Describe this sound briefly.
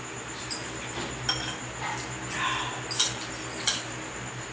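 Spoons clinking and scraping against soup bowls as several people eat noodle soup, in scattered short clinks over a steady low hum.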